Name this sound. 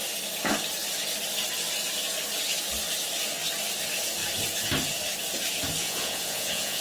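drain cleaning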